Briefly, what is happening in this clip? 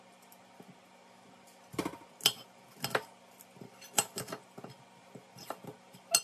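A kitchen knife cutting broccoli florets on a ceramic plate.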